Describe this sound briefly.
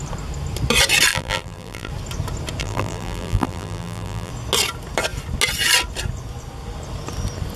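Metal spatula scraping and clanking against a steel wok as stir-fried fish is scooped out onto a leaf.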